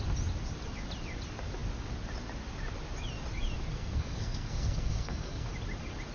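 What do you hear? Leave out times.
Ambient nature soundscape: birds chirping over a steady background hiss, with low rumbling swells.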